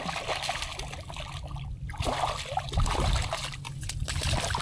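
Small hooked speckled trout splashing and thrashing at the water's surface as it is brought in, with a louder burst of splashing about three seconds in and a few more sharp splashes a second later.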